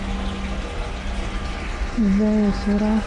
sonopoetic path, Maribor, Slovenia - walking poem
round walk, water flow, bells, spoken words ...